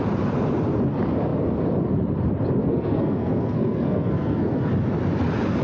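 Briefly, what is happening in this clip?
Wind buffeting the microphone of a camera on a moving bicycle: a steady, dense low rumble with no let-up.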